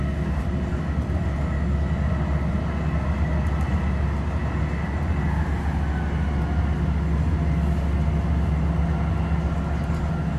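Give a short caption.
Inside a TRAX light rail car running along the line: a steady low rumble of wheels on rail with a few held humming tones from the car's running gear.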